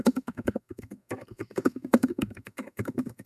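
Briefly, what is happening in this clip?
Fast typing on a computer keyboard: a rapid run of key clicks, broken by a few short pauses.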